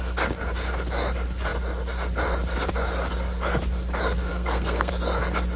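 A man panting hard and fast from running while dribbling, with quick scuffing strokes mixed in, over a steady low hum.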